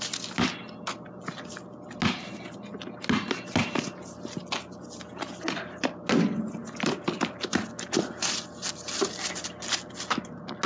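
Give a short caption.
Basketball bouncing on hard dirt and striking the backboard and rim.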